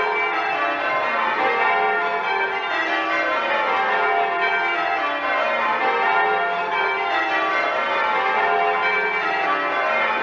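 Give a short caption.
Ring of ten church bells (a 1928 Gillett & Johnston eight with two Taylor trebles) being rung full circle for change ringing, heard from the ringing chamber below.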